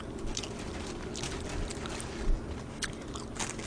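Paper burger wrapper rustling and crinkling as the burger is picked up and unwrapped: a faint scatter of small crackles that grows denser near the end.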